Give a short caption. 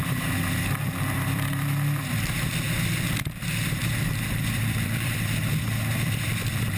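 Onboard sound of a moving motorcycle: the engine running steadily under way, its pitch changing a few times as the revs change, over a constant rush of wind and road noise.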